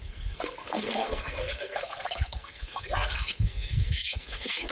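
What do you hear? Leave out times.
Water trickling and lapping faintly against a bamboo raft as it glides along a calm river.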